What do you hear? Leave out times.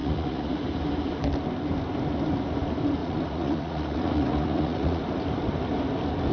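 Steady rush of wind over an action camera's microphone together with road-bike tyres rolling on asphalt at about 40 km/h.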